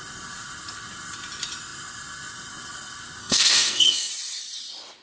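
Compressed air hissing faintly as it leaks past the piston rings of a Pontiac 400 V8 cylinder held under shop air, a normal small leak through the ring end gaps that shows the rings are already sealing well. About three and a half seconds in, a loud rush of air as the air line is let go, fading over about a second and a half.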